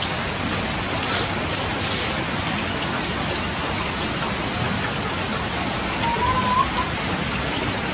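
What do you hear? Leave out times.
Steady, even rain noise.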